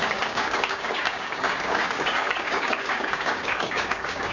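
Audience applauding: a dense round of many hands clapping at once.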